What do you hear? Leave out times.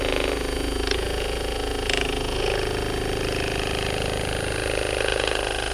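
Handheld percussion massage gun running, a steady motor buzz with rapid hammering as its head is pressed into the muscles of the lower back and hip.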